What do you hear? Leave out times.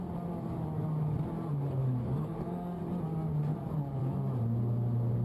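Race car engine running hard, its pitch rising and falling with throttle and gear changes.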